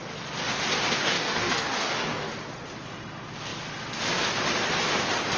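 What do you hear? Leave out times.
Plastic sack being handled and twisted, its crinkling rustle swelling and fading in four long waves.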